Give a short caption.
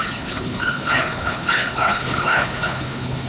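Domestic turkeys gobbling, several rapid rattling calls in short bouts.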